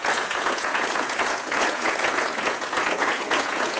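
Audience applauding: many people clapping together, loud and dense.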